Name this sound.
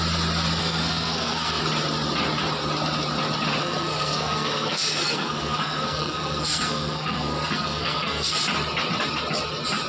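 truck engine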